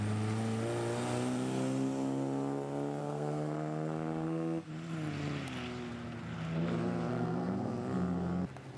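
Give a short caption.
Opel Corsa B competition car's engine revving hard, its pitch climbing through each gear and dropping at each shift or lift off the throttle.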